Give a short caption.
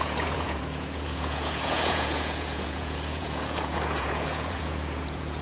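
Small waves washing and splashing over a rocky shoreline.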